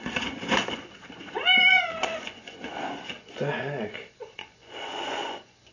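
A domestic cat meows once, loudly, about two seconds in. The call rises in pitch and then levels off, amid rustling and handling noises close to the microphone.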